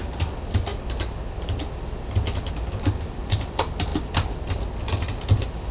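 Typing on a computer keyboard: irregular key clicks, a few a second.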